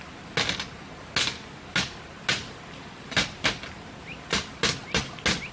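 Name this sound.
bamboo knocking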